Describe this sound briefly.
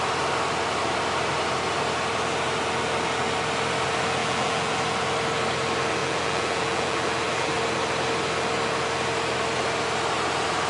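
Cabin noise of a Cessna 177RG Cardinal in flight: its four-cylinder Lycoming IO-360 engine and propeller running steadily under a loud rush of air, heard inside the cabin.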